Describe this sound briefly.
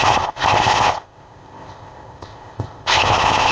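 Airsoft rifle firing full-auto bursts of rapid, even shots.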